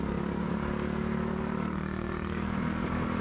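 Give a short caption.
Racing go-kart engine running hard and continuously, its pitch rising and falling repeatedly as it revs up and drops off.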